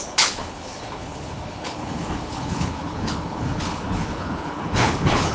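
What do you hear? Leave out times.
Tram heard from inside the car as it pulls away and gathers speed.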